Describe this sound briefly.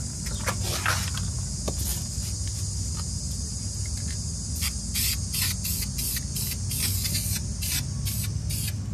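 Aerosol spray can of rust-inhibiting top coat paint hissing.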